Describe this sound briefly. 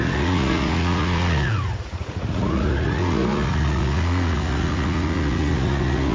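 ATV engine ticking over with an even throb.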